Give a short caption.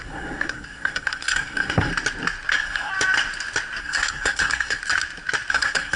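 Paintball markers firing: irregular strings of sharp clicking pops, some in quick rapid-fire bursts.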